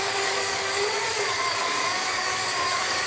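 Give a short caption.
Magnevane M15 Swordfish pneumatic chainsaw running on compressed air at 5 bar and sawing through a wooden log, a steady machine hiss and whine.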